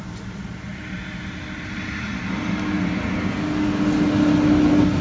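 A motor vehicle's engine running low and growing steadily louder, with a steady hum coming in about halfway.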